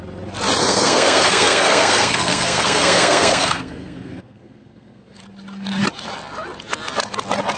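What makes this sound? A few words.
car tyre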